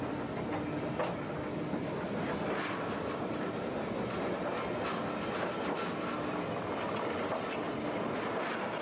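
An Opicina tramway car rolling along the rails of the cable-hauled incline, heard from beneath the car: a steady rolling rumble with irregular metallic clicks and a low hum that comes and goes.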